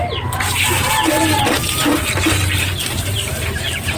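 Water hissing out of the end of a garden hose fed by a homemade power sprayer, starting about half a second in. Chickens cluck in the background.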